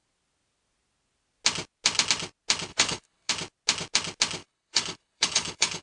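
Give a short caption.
Computer keyboard keystrokes, typing in quick bursts of clicks word by word.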